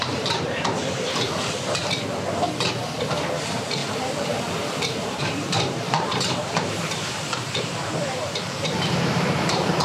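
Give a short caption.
Wok stir-frying: minced pork and chillies sizzling in a steel wok over a high gas flame, while a metal spatula scrapes and knocks against the wok in quick, irregular strokes.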